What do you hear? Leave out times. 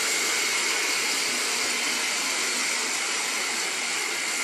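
The light show's soundtrack playing over loudspeakers: a loud, steady rushing noise with faint high tones running through it.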